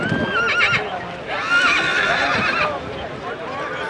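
A horse whinnying: a short high call near the start, then a longer, quavering whinny from about one and a half to three seconds in.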